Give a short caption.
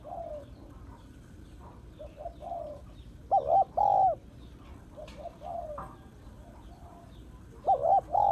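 Spotted dove cooing.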